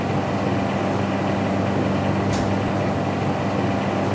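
Steady mechanical hum and rush of commercial kitchen equipment, with a faint click about two and a half seconds in.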